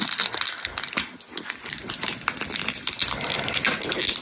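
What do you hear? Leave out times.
Paper and plastic packaging crinkling and rustling with scattered small clicks and taps: an instruction sheet and the small-parts packets of a wooden kit being handled.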